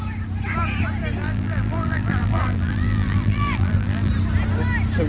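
Many overlapping voices of players and spectators shouting and calling across a football pitch, over a steady low rumble.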